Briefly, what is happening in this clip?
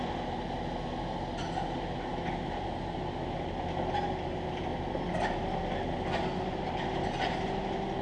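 A heavy engine running steadily with an even drone.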